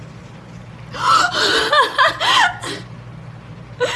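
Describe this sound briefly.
Cat meowing.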